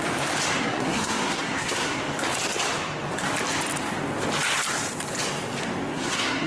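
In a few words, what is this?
skis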